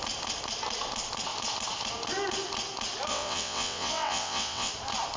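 Airsoft gun firing a steady run of sharp single shots, about five a second.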